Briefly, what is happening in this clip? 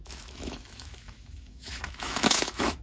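Chewy clay fizz slime, a clay slime mixed into snow fizz, being stretched, folded and pressed by hand: dense crackling and popping sizzles as trapped air bursts, in quick clusters with a couple of brief lulls.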